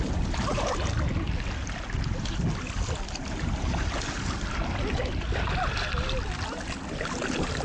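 Wind rumbling on the microphone over shallow lake water, with faint distant voices now and then.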